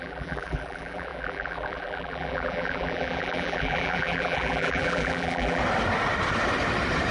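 Freight train of container and tank-container wagons approaching and rolling past beneath. The rumble of wheels on rail grows louder over the first four seconds, then holds steady as the wagons go by. A couple of low wind buffets hit the microphone near the start.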